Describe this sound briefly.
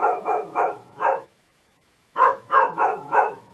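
A dog barking repeatedly, in quick runs of several barks with brief pauses between the runs.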